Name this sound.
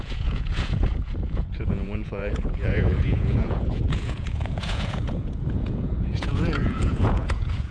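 wind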